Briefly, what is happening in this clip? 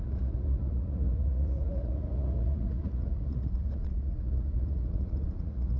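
Steady low rumble of a car driving on the road: engine and tyre noise.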